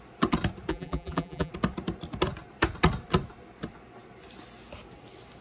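A quick, irregular run of sharp clicks and taps, several a second, stopping about three and a half seconds in.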